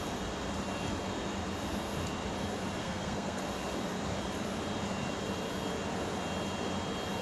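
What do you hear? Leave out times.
A container freight train departing and rolling past, its wagons running on the rails in a steady rumble that grows gradually louder.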